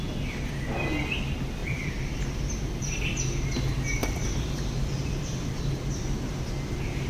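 Steady low hum of a cruise ship's machinery, with short, high bird chirps scattered over it every second or so.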